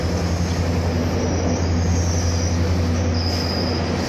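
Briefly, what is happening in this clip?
GO Transit bi-level commuter train rolling past close by.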